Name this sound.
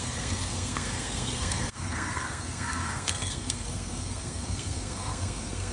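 frying oil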